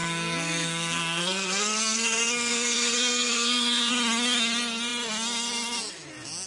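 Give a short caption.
Radio-controlled off-road truck's small engine buzzing, its pitch rising and falling over and over as the throttle is worked, with a steadier engine note running underneath.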